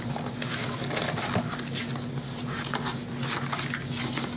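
Paper pages of a spiral-bound planner being handled and turned by hand: a run of soft rustles and light ticks, over a faint steady low hum.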